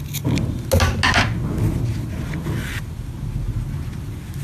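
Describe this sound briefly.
Small clicks and taps of hands handling crochet tools and yarn.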